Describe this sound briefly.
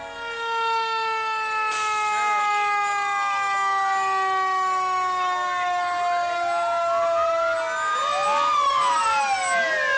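Several emergency-vehicle sirens wailing at once, overlapping as police cars and fire trucks drive past, their pitches rising and falling.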